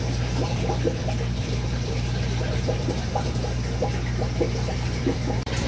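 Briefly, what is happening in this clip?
Aquarium water trickling and splashing steadily with small droplet ticks, over a constant low hum of the tank's filter or pump.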